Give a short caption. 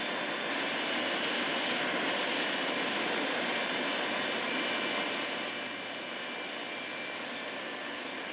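Shortwave static from a Tecsun PL-880 receiver's speaker as it is tuned up the 49-metre band between stations.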